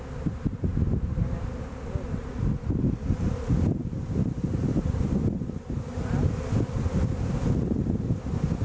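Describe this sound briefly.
A swarm of honey bees buzzing in flight around and above a swarm-capture box, a steady loud hum: many bees are leaving the box instead of going in. Gusts of wind rumble on the microphone underneath.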